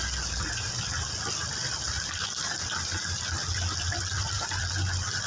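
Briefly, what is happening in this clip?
Steady rain pattering on tree and banana leaves: a dense, even hiss of drops with many fine ticks and a few sharper, louder drips here and there.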